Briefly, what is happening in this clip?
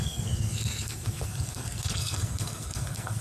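A small, freshly lit open fire of dry sticks and palm fronds crackling, with irregular sharp snaps and pops.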